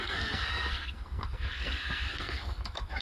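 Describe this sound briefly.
Electric motor and drivetrain of an Axial Wraith Spawn RC rock crawler whining as it churns through snow.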